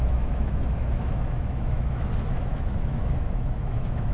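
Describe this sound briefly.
A DAF CF 450 truck's diesel engine running under way, heard from inside the cab together with road and tyre noise. The deep engine rumble swells and eases a few times, with the odd faint click from the cab.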